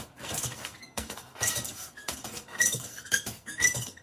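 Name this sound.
punching bag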